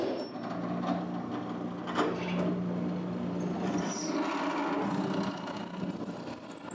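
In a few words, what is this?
hammer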